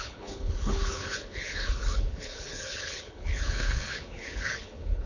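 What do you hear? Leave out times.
Paintbrush stroking wet red paint along a steel gate girder.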